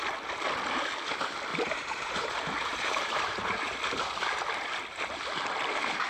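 Sea water rushing and splashing steadily as a dolphin swims along the surface, towing a person who holds onto it.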